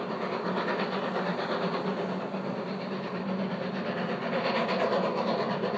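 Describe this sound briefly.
Steam locomotive working up a grade.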